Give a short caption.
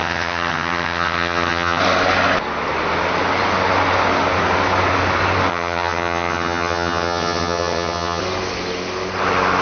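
Ryobi 40-volt brushless cordless push mower running and cutting grass: an even motor-and-blade hum that sounds like an industrial fan.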